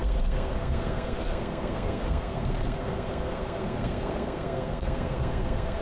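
Scattered clicks of a computer mouse and keyboard while a screenshot is taken, over a faint steady hum.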